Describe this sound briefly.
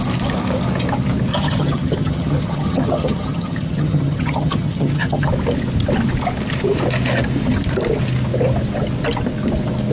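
Water lapping and trickling against an aluminum boat hull, with irregular small clicks and splashes and a steady low hum underneath.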